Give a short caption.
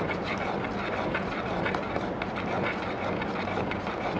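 Metal spoon stirring thick barley-and-date porridge in a stainless-steel electric pot: a steady scraping with many small clicks.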